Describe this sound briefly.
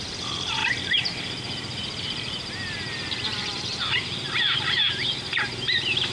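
Wild birds calling around a watering hole.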